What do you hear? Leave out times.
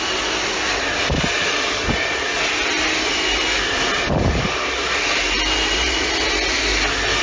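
Handheld hair dryer blowing steadily.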